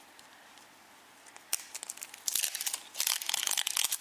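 Foil wrapper of a chocolate surprise egg crinkling as it is peeled off by hand. There is a single click in the first half, then dense crackling from about halfway through that grows louder.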